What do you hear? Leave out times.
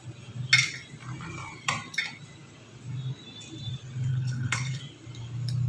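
Pizza-cutter wheel clicking and scraping against a steel plate as it cuts dried mango leather into squares: a series of sharp metallic clicks.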